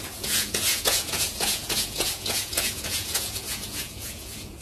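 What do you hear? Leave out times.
Disposable-gloved hands rolling a small ball of dough between the palms: faint, irregular soft rubbing and rustling.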